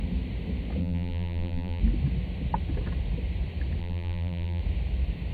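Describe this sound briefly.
Low, muffled rumble of water around a sinking LEGO boat, heard from a camera inside the model's cabin.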